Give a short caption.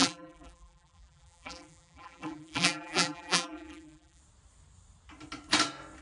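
Tools and metal parts clinking and knocking as an air-conditioner fan motor and its sheet-metal blower housing are taken apart by hand.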